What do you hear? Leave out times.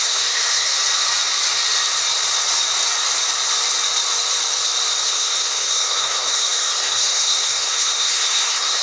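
Band sawmill running and cutting lengthwise through a log: a steady loud hiss of the blade in the wood with a constant high whine.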